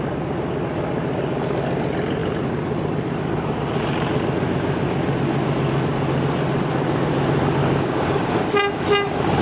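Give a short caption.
Class 37 diesel locomotive's English Electric V12 engine approaching under power, its drone growing steadily louder.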